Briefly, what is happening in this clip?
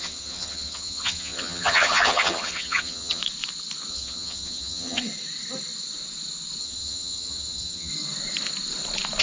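Steady high-pitched chorus of insects such as crickets, a constant shrill drone sitting in two pitches. A few brief, louder noises cut in.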